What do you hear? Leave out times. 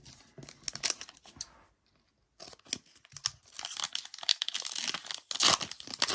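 Shiny foil wrapper of a trading card pack being torn open and crinkled.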